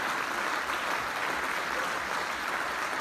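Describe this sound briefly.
Audience applauding steadily and at length.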